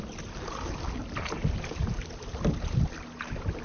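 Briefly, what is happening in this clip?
Kayak paddle splashing and water dripping, with wind buffeting the microphone.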